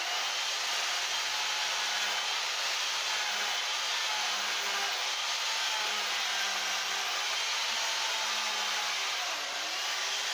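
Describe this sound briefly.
Corded electric STIHL chainsaw running and cutting wood: a steady, loud whining buzz whose pitch dips and rises slightly as the chain bites.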